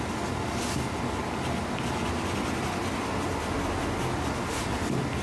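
Colored pencil shading on paper, a soft, steady scratching of strokes. A light knock comes about half a second in and a louder one about four and a half seconds in.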